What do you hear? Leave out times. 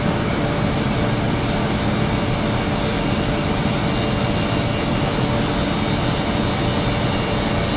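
Ultrasonic cleaning tank running, its immersed transducers driving cavitation in the water.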